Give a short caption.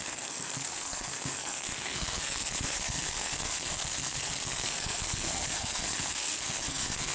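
Strings of Chinese firecrackers going off in a dense, continuous crackle of rapid bangs.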